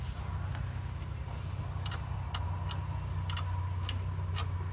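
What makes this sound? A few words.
socket wrench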